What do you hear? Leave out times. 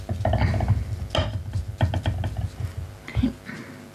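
Paintbrush dabbing glue-soaked newspaper onto a bumpy glass bottle.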